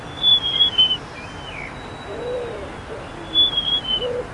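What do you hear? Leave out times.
Birdsong.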